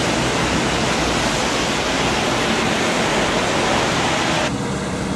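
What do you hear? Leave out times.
A double-decker bus passing close with tyres hissing on a wet road.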